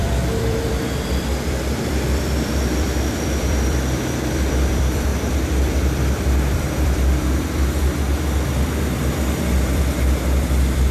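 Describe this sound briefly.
Special express passenger train pulling out of the station, its coaches rolling past along the platform with a steady low drone.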